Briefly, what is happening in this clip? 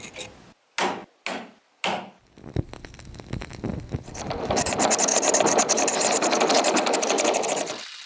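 A run of workshop sounds in quick succession: sharp metal taps and short scrapes as antique brass stamps are worked by hand.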